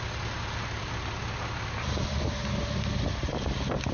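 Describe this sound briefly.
Fire engine's diesel engine running with a steady low rumble.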